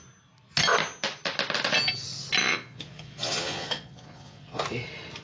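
A chrome steel socket drops onto a tiled floor about half a second in and clatters in a quick, thinning run of ringing metallic clinks. Scattered metal clicks and knocks follow as the rubber engine mount and its steel bolt are picked up and handled.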